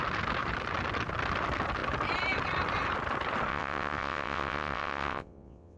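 Car driving on a gravel road, heard through an open window: wind rushing on the microphone and tyres crackling on gravel. The noise cuts off suddenly near the end.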